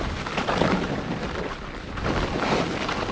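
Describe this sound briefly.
Wind buffeting the microphone while skiing downhill.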